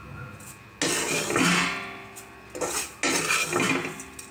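Wooden spatula scraping roasted dried fenugreek leaves across a nonstick kadhai into a glass bowl, with a rattle of the utensils. It comes in two strokes, about a second in and again past three seconds, each starting sharply and trailing off.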